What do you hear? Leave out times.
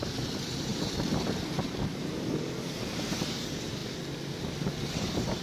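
Motorcycle engine running while riding on a wet road, with wind buffeting the microphone and a steady hiss of tyres on wet asphalt.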